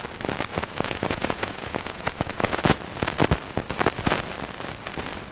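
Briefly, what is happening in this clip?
Microphone handling noise.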